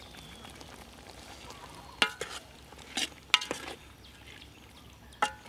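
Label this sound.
ladle stirring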